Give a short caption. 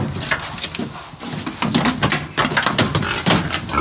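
Pigs grunting and squealing in irregular bursts.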